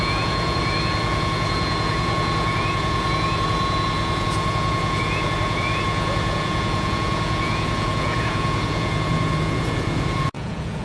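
Fire engine's diesel engine running at high speed to drive its water pump, a steady loud drone with a held high-pitched whine, and faint short rising chirps in pairs every couple of seconds.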